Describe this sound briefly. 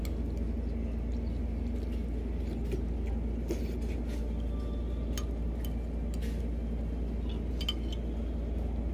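Scattered sharp clinks of cutlery and dishes, a dozen or so.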